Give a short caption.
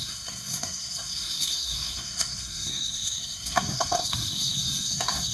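Night insects, crickets, chirping.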